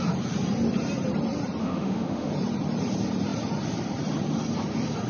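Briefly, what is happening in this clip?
A steady, low mechanical drone, as from a running engine or machine.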